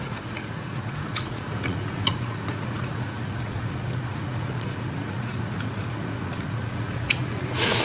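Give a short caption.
Close-up eating sounds: chopsticks clicking against a ceramic bowl and someone chewing a mouthful of rice noodles, over a steady low hum.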